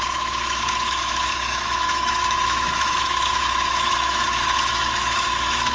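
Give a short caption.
Mini lathe running under power, with a steady whine from its steel headstock gears and motor over the hiss of the tool turning the workpiece.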